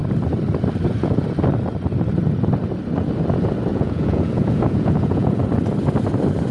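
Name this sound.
wind noise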